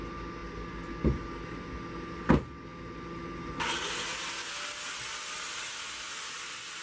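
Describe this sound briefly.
Angle grinder with a cutoff wheel cutting sheet steel.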